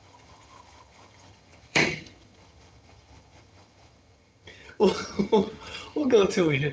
Sound effects > Other
Wind + Gunshot
Foley sound made by whipping a computer charger in circles (Not a real gunshot, just a charger hitting a wall after we whipped it around)
Gunshot, Wind-blowing, Whipping-wind